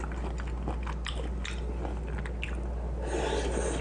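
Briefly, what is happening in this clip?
Close-miked biting and chewing of watermelon chunks.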